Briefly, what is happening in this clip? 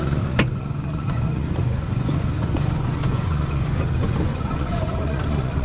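Street ambience dominated by a steady low engine rumble.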